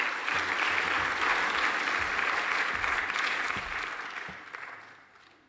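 Audience applauding, dying away in the last second or so.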